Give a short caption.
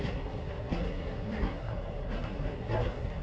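KiHa 40 diesel railcar running along the line: a steady rumble of engine and wheels on rail, with a few sharp clicks of the wheels over rail joints.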